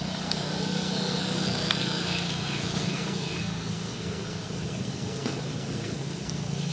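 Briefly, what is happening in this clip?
A steady low motor hum.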